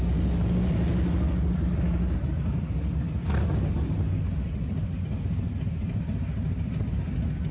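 Motorcycle engines running loud and steady, with a deep, low engine note.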